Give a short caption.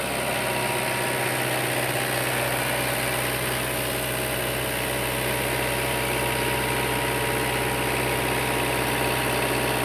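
Caterpillar 306 mini excavator's diesel engine idling steadily, heard close up through its open engine cover.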